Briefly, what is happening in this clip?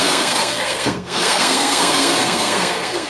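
A Power Wheels ride-on truck's electric rear drive motors and gearboxes, one per wheel, spinning the rear tires under remote control.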